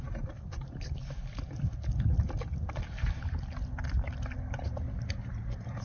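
Young horse eating wet mash from a plastic feed pan: wet slurping and chewing with many quick, irregular smacks and clicks, over a steady low rumble.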